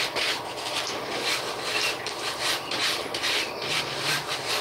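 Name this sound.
rubbing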